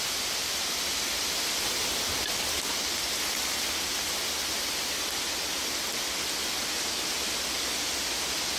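Steady rushing noise, even and unchanging, with a faint click about two seconds in and another about three seconds in.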